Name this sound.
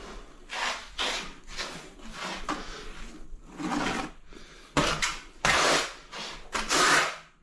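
trowel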